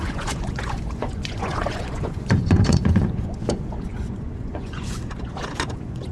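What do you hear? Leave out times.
Kayak paddle strokes splashing and dripping in the water.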